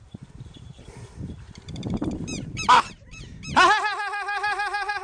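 Southern lapwing giving harsh, rapidly repeated alarm calls while a falcon chases it. Fainter calls come first, then a loud sharp cry about halfway in and a loud bout of fast repeated notes near the end.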